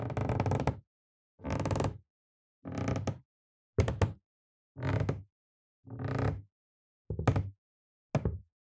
Sound effects > Objects / House appliances
Foley Creak Wood Floor Sequence Stereo
Floor Creak (Wood, Old) - Sequence. You can edit it with Reaper/Audacity/etc. Gear: Sony PCM D100.
creak, vintage, interior, squeaky, wood, house, woodcreak, steps, floor, squeaking, footsteps, wooden, rustic, squeak, floorboard, old, creaking